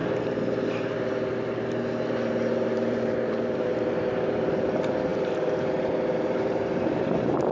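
Steady hum of a boat engine running, a drone with several steady tones held throughout. A short rustle comes near the end.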